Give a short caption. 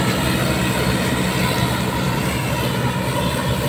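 John Deere combine harvester running while cutting and threshing dry soybeans: a steady engine drone mixed with the noise of the threshing machinery and crop.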